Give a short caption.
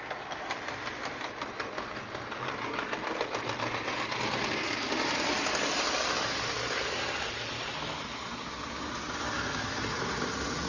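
Märklin 'Storchenbein' tinplate 0-gauge locomotive and its wagons running on tinplate track: a steady mechanical whir and rattle.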